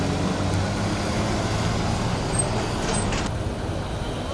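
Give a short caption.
City street traffic noise.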